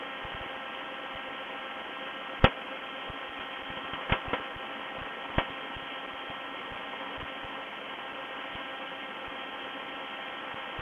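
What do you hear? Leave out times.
Steady electrical hum made of several level tones, with scattered sharp clicks at irregular times.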